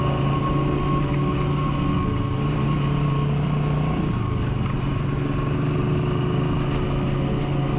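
Motor vehicle engine running steadily on the road, its low hum dipping slightly in pitch about halfway through.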